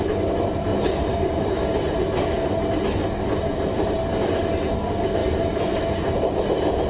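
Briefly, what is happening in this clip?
Inside an Ohmi Railway MoHa 220-series electric car running at a steady speed. Its nose-suspended (tsurikake) traction motors and gears give a steady whine over the running noise, with scattered clicks and rattles.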